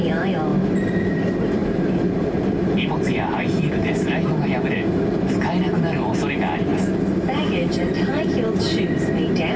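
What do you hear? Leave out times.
Steady cabin drone of a Boeing 767-300 taxiing, its engines at low thrust, heard inside the cabin from a window seat over the wing, with a voice talking over it.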